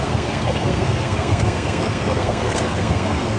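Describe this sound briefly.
Steady rushing of flowing stream water, an even hiss without breaks.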